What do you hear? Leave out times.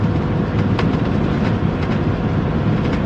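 Steady vehicle running noise: an even rumble with a constant low hum and a few faint clicks.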